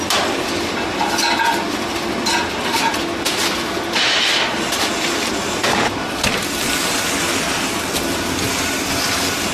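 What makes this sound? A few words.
cookware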